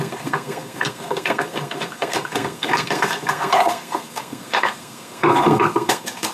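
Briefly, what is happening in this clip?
Screwdriver backing a screw out of a plastic table-fan motor housing, with irregular small clicks and scrapes of plastic.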